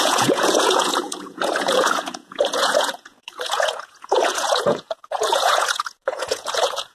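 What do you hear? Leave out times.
Shallow muddy river water trickling and sloshing.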